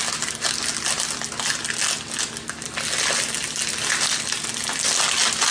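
Clear plastic sleeve crinkling as hands slide a rolled diamond painting canvas out of it: an irregular run of small crackles.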